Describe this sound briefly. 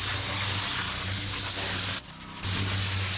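Pressure washer lance jetting water onto brick block paving: a dense, steady hiss of spray over the machine's steady low drone.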